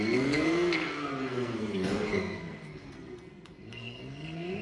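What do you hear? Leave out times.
Sports car engine revving hard.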